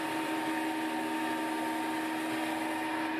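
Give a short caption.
Surface grinder running, its wheel grinding the V-guideways of a machine-tool table under flood coolant: a steady whine and hum over a constant hiss.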